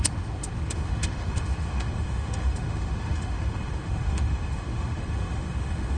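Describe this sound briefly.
A steady low mechanical rumble.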